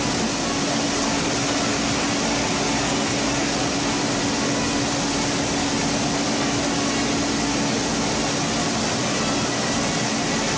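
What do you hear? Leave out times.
Grain mill machinery running steadily.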